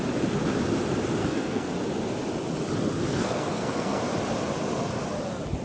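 Sea surf breaking and washing over the shallows at the shore, a steady rushing wash that eases slightly near the end.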